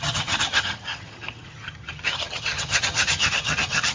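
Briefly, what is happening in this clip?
Hand sanding of a wooden statue with sandpaper: rapid back-and-forth rubbing strokes in runs, broken by short pauses, smoothing the surface before it is painted.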